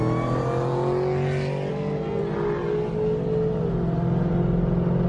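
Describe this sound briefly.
Straight-piped Cadillac CTS-V V8 exhaust under acceleration.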